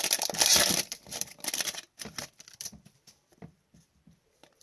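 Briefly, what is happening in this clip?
Gloved hands handling trading cards with small clicks and rustles.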